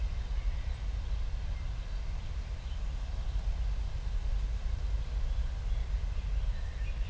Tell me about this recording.
17:00 Berlin, Buch, Mittelbruch / Torfstich 1